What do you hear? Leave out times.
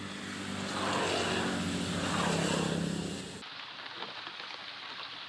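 A motor vehicle passing close by on a road.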